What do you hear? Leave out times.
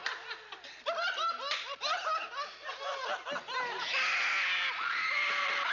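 Several people laughing and chuckling in short bursts.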